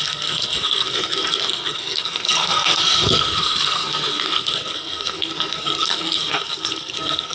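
Pieces of yogurt-marinated chicken deep-frying in hot oil: a steady sizzle with scattered crackles, and one sharper pop about two and a half seconds in.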